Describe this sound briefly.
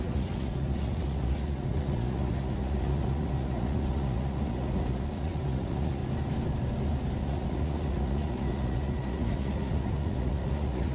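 Scania N94UD OmniCity bus under way, heard from a seat inside: the diesel engine and ZF gearbox give a loud, steady low drone, mixed with road noise.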